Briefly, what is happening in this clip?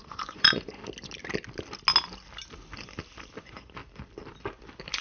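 Close-miked chewing of raw beef, an uneven run of wet, sticky mouth clicks and smacks with a few sharper crunchy bites.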